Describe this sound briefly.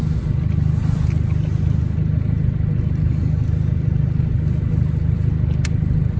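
Boat's outboard motor running steadily at low speed, a continuous low drone.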